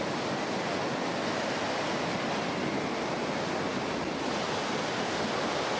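A river in flood rushing past: muddy floodwater churning and surging, a loud, steady noise of water.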